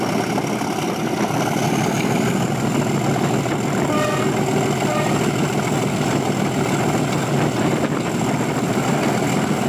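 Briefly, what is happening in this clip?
Class 37 diesel locomotives working under power, their English Electric engines running with a high turbocharger whistle.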